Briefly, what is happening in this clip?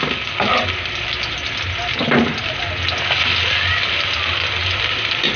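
Garlic, ginger and onion sizzling in hot oil in a pan as they are sautéed, with a steady frying hiss. A spatula stirs them, knocking and scraping against the pan again and again.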